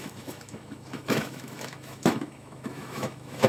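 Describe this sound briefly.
Cardboard shipping box being torn open by hand: a run of irregular rips, crinkles and rustles.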